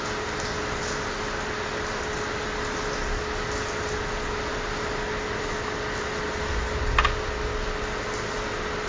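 Steady background hiss with a constant low hum, under faint small handling sounds of wires being spliced and wrapped with electrical tape; a short knock about seven seconds in.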